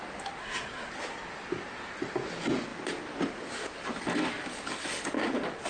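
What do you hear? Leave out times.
Wooden drawers sliding in and out of the grooved slots of a plywood box.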